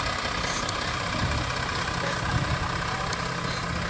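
Volkswagen Amarok Canyon's 3.0-litre V6 turbo diesel idling steadily.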